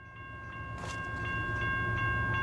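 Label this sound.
train horn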